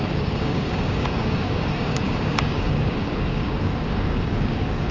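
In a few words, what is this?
industrial machinery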